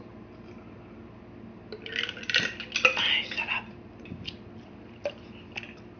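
People drinking juice from glasses. About two seconds in comes a loud burst of mouth and glass noise lasting about two seconds, as a glass is finished and set down with a clink. After it, a few scattered light clinks and taps of glassware and dishes.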